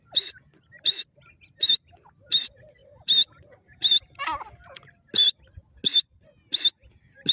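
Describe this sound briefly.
Grey francolin (teetar) calling.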